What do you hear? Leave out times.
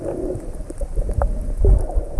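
Muffled, low rumbling water noise from a camera filming underwater while snorkeling, with scattered bubbly crackles.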